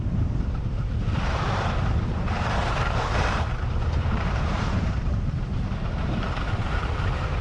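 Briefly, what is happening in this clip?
Wind buffeting a GoPro's microphone on a skier moving downhill, a steady low rumble, with the hiss of skis running over groomed snow.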